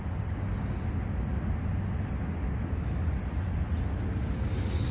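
Steady low rumble of road traffic going by.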